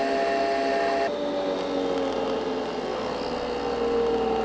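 Nespresso capsule coffee machine brewing into a mug: a steady mechanical whir and hum. About half a second in it changes, and then one tone slowly falls in pitch.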